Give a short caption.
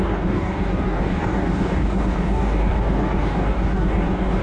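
Hino Profia tractor unit's diesel engine running steadily at low revs as the semi-trailer is manoeuvred slowly.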